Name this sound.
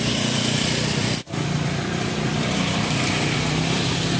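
vehicle engine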